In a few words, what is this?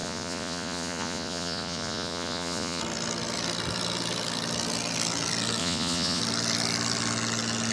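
boat engine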